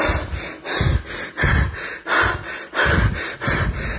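A man's heavy, rapid breathing close to the phone's microphone, about six breaths, each with a rush of air on the mic.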